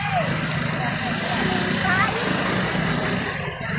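A motor vehicle engine running steadily, with people's voices in the background.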